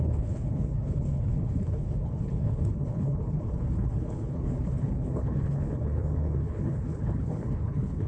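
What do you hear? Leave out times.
Steady low rumble of engine and road noise from a moving vehicle, heard from inside as it drives along.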